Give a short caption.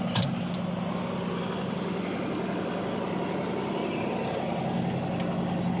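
John Deere 4440 tractor's six-cylinder diesel engine running steadily, its note shifting a few times as it works round bales.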